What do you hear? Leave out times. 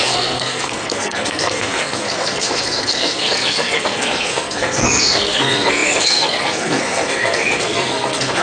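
A dog panting rapidly right at the microphone, a quick run of short breaths, after exertion that has left it exhausted. Birds chirp now and then in the background.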